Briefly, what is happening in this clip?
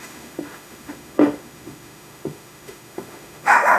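A few light clicks and one sharp knock.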